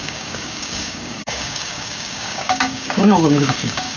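Nettle leaves sizzling in a hot black iron wok over a wood fire, stirred with a wooden stick that knocks and scrapes against the pan a few times in the second half.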